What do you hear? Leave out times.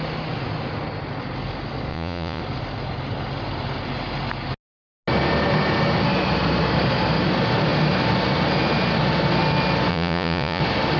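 International DT466 inline-six diesel engine of a work truck running steadily.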